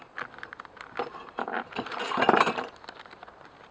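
Small metal hardware clinking and rattling as a bag of parts is handled, with scattered clicks and a longer, louder rattle about one and a half seconds in.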